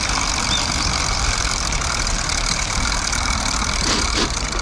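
Spinning reel being cranked steadily to retrieve line, its gears giving a steady high whine with a gritty grinding: the reel is rough.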